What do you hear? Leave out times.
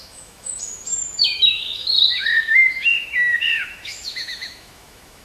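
A songbird singing.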